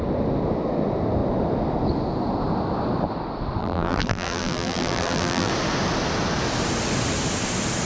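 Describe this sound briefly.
Water rushing down a small rocky waterfall, a steady noise.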